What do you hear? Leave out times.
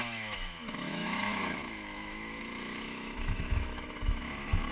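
Suzuki RM125's two-stroke single-cylinder engine revving as the dirt bike rides off.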